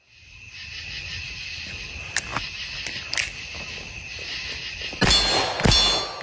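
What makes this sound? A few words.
pistol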